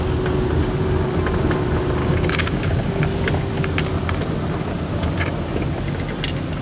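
Car driving slowly, heard from inside the cabin: a steady low rumble of engine and tyres with a faint steady hum. A few light clicks and rattles come in the middle.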